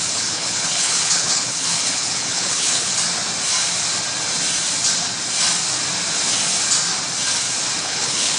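The paddle steamer Gallia's steam engine running steadily below full speed: an even hiss with a low hum and the running noise of the moving cranks and rods.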